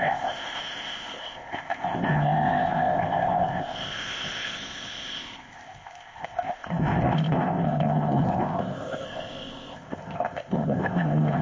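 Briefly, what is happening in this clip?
Scuba diver breathing through a regulator, heard underwater: a short hiss on each inhalation.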